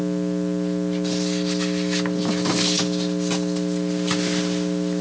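Air conditioner running with a steady, even hum of several stacked pitches, with a few faint soft rustles over it.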